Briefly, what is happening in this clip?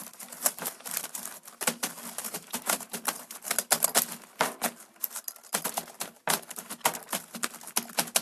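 Fast typing on a computer keyboard.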